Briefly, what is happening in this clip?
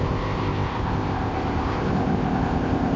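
Racing go-kart's engine heard onboard at speed.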